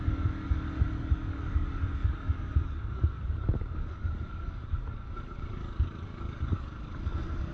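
Wind buffeting the microphone of a moving two-wheeler, a gusty rumble with irregular thumps over a steady engine hum. The sound cuts out for a moment near the end.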